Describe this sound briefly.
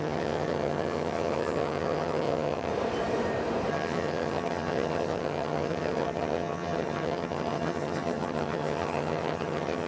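Covered hopper cars of a freight train rolling past: a steady rolling noise of steel wheels on rail, with some wheel clicking.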